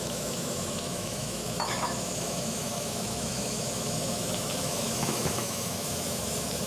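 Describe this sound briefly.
Chopped bacon sizzling steadily in a hot skillet. A few short clicks.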